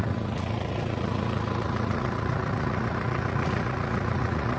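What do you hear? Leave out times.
Truck engine running steadily at a low hum, without revving.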